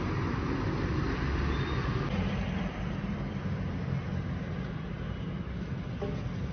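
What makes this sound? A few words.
vehicle engine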